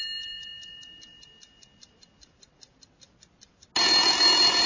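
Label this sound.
telephone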